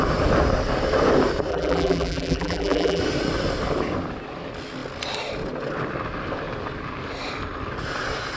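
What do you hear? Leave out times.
Wind noise on an action camera's microphone over the rumble and rattle of a fatbike riding a gravel and dirt forest trail.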